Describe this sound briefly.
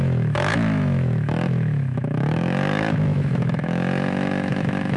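Yamaha Vega R's bored-up 130cc single-cylinder four-stroke engine running through an RCB Purbalingga aftermarket racing exhaust, idling steadily and loud just after being started.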